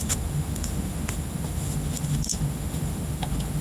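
Diagonal cutters snipping through the nickel strip that joins a lithium-ion cell to a power-bank circuit board: one short, sharp snip about two and a half seconds in, among faint handling clicks.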